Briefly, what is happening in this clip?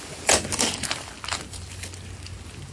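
Glossy slime being squished, stretched and kneaded by hand: wet crackling and squelching with many sharp pops as air pockets in the slime burst.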